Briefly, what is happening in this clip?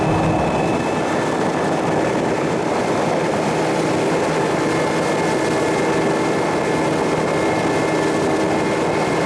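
Outboard motor boats running at speed on a river: a steady engine drone over the rush of water and wind.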